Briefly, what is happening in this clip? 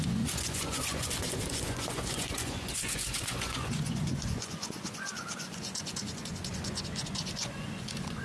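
A knife scraping the scales off a snake's skin.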